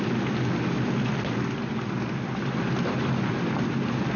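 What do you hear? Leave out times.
Oil sizzling in a frying pan over a steady hum from the kitchen range hood fan.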